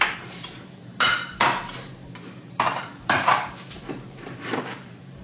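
Metal food cans being lifted off a kitchen cabinet shelf one after another: a string of separate clinks and knocks, about seven in a few seconds.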